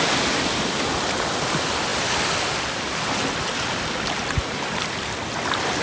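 Small waves washing onto a sandy beach, a steady, soft rush of surf, with a brief low thump about four and a half seconds in.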